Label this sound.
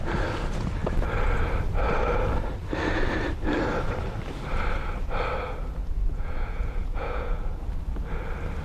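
breathing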